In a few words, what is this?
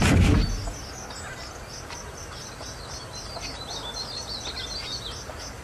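birds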